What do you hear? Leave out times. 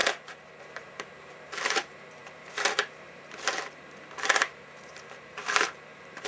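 Custom 3x3x2 Rubik-type puzzle with ABS plastic pieces being twisted layer by layer.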